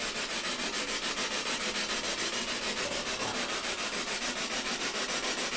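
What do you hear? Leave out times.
Steady harsh radio static from a ghost-hunting spirit box sweeping the radio band.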